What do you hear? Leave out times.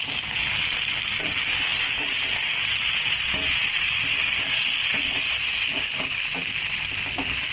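Chicken gizzards and chicken pieces frying in a pan with a steady sizzle. A wooden spatula stirs them, scraping and knocking against the pan now and then.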